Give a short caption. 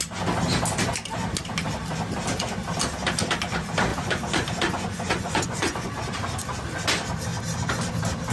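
A steady, low, engine-like machine hum in a forge workshop.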